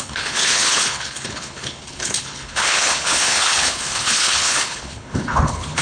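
Plastic freezer bag crinkling in several short rustles as it is handled and carried, with a low thump near the end.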